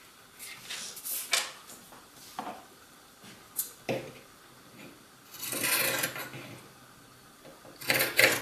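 Fabric scissors cutting through a T-shirt sleeve: a string of short snips and scrapes, with a longer cut about five seconds in and a quick cluster near the end.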